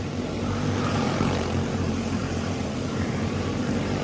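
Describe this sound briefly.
A pack of Senior Honda quarter midget race cars running their small single-cylinder engines at racing speed around a short oval.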